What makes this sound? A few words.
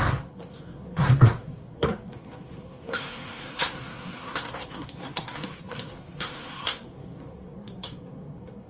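cordless drill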